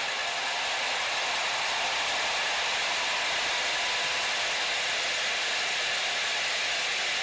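Large stadium crowd cheering, loud and steady.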